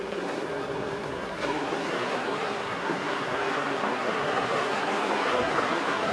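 Ocean surf breaking and washing in a steady rush, with a faint steady hum that fades out about two seconds in.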